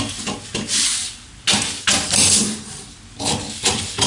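Large tailor's shears snipping through a paper sewing pattern: a series of irregular crisp cuts, with paper rustling as the sheet is handled, the loudest snips about two seconds in.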